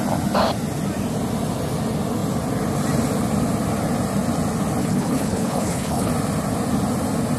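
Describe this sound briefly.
Steady rush of a fire hose spraying water onto a burning SUV over the drone of a fire engine and its pump.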